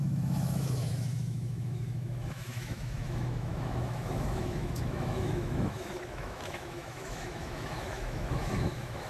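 Diesel train running past with its engine droning, the drone dropping away about five and a half seconds in and leaving a steady rumble.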